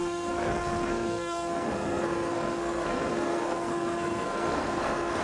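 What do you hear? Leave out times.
Electric RC plane's brushless motor whining at a steady high pitch, heard from the onboard camera over rushing wind noise.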